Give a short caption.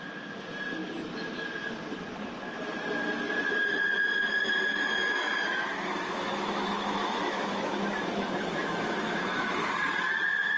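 Alstom Coradia LINT 54 diesel railcar approaching and pulling into the platform, growing steadily louder. A high steady squeal, typical of brakes or wheels, sounds as it slows and comes back as it stops.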